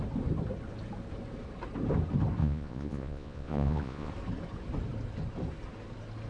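Wind buffeting the microphone in gusts, a low rumble that swells about two seconds in and again near four seconds.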